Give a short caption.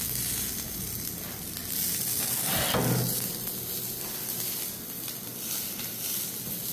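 Sausages sizzling on a hot ribbed grill pan.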